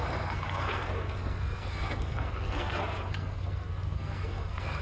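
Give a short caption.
Small waves washing and splashing against shoreline rocks, with irregular sharp splashes over a steady wash and a steady low wind rumble on the microphone.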